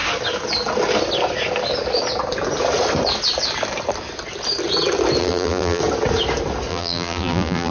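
Albino baby elephant sucking milk from a bottle, with wet sucking and smacking clicks that are loudest near the end. Birds chirp repeatedly in the background.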